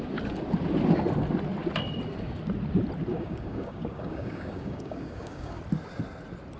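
Wind buffeting the microphone over water washing against shoreline rocks, with a few small knocks.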